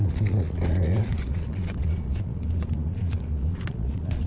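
Blue painter's tape being peeled and unwrapped from a bundle of wires, a run of small crackles and ticks.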